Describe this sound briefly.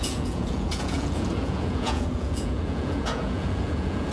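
Ship-to-shore container crane heard from the operator's cab: a steady low machinery rumble with scattered clicks and knocks while the spreader is worked down a container ship's cell guides.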